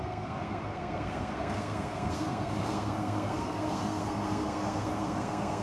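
Kawasaki-CRRC Sifang CT251 metro train running, heard from inside the car: a steady motor hum over wheel and track rumble that grows slowly louder. From about a second in there is a regular knocking from the wheels, the pounding of flat wheels.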